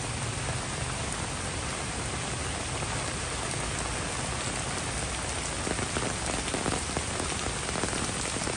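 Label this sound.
rain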